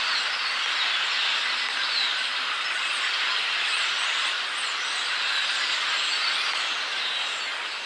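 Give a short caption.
A large flock of blackbirds calling together in the trees: a dense, steady din of many overlapping chirps.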